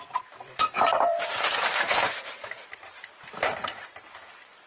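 Glass and china tableware clinking as it is handled and shifted, with a few sharp clinks about a second in that ring briefly. Rustling of paper wrapping follows.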